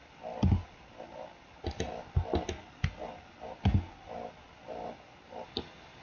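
Computer mouse and keyboard clicks: about ten short, sharp clicks at irregular intervals, several in quick succession one and a half to two and a half seconds in.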